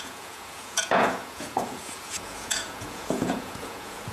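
Wooden rolling pin knocking and rolling against a wooden board as pastry dough is rolled out thin: a handful of sharp wooden knocks, the loudest about a second in.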